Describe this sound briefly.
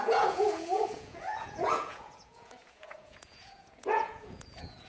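A dog barking over and over in long rapid bouts, with short pauses in between.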